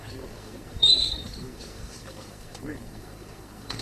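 Referee's whistle blown once, briefly, about a second in, authorising the serve; otherwise near silence, with a faint knock near the end.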